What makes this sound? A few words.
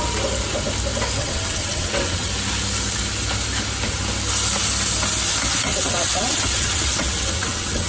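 frying food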